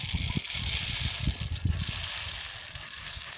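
Cracked barley grain poured from a plastic bowl into another plastic bowl: a steady rushing hiss of falling grain that tapers off over the last couple of seconds, with low bumps underneath.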